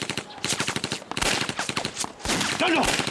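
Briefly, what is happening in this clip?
Gunshots from pistols in a shootout.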